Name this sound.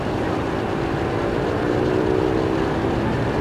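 vehicle engine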